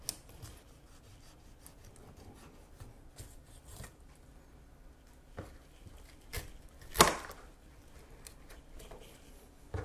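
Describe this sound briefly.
Chef's knife cutting through a small fish on a plastic cutting board: scattered knocks and scrapes of the blade on the board.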